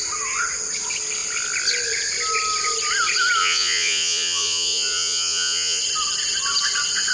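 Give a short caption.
Jungle ambience: a steady high-pitched insect drone, with many birds calling over it in short chirps and whistled rising and falling notes.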